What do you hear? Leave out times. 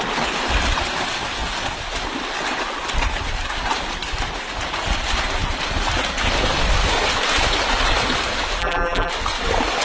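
Water splashing and churning steadily as fish thrash at the surface, going after bait of fish guts dropped into the water.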